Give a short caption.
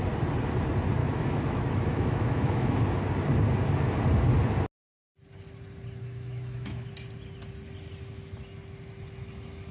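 Steady road and engine noise inside a car towing a trailer. After a sudden cut it gives way to quieter outdoor ambience with a steady droning tone and a few faint clicks.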